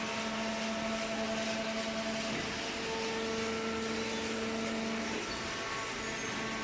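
Hydraulic waste-paper baler running in its plant, a steady mechanical din with a constant whine from the machinery, one tone of which cuts out about five and a half seconds in.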